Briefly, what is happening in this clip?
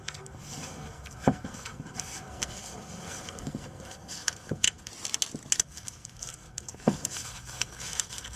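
Irregular clicks, knocks and rustling from hands and a spark plug wire remover working a plug wire boot loose on the engine, with a few sharper knocks standing out, over a steady hiss.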